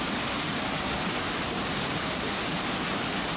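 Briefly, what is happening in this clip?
Steady rushing hiss of falling water, like a small waterfall running into a garden pond.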